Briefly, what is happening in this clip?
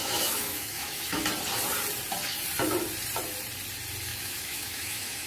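Metal spoon stirring and scraping around a metal cooking pot over a steady sizzle, as yogurt is mixed into onions simmering in ghee and water so the water cooks down.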